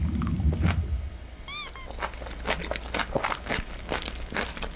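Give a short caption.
Close-miked eating sounds.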